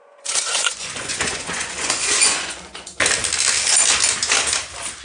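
Clattering and rattling as a plastic drain pan on a stand is shifted into place under a car on a lift, dense knocks and clinks that get louder a little before the end.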